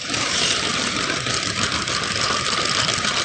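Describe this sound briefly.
Lego train of tank wagons running past close by, its plastic wheels rattling and clicking rapidly over the plastic track.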